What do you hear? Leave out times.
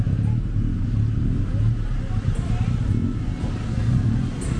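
Busy city street ambience: a steady rumble of passing road traffic, cars and motorcycles, with people talking nearby.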